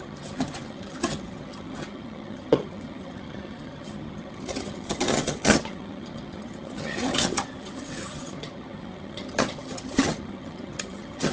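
Scissors cutting the packing tape on a cardboard box: scattered snips, scrapes and rustles of tape and cardboard, with a few longer swishes as the blades run along the seam.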